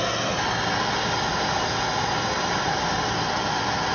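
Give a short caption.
Hand-held MAP gas torch burning with a steady hiss while heating a copper pipe joint for brazing.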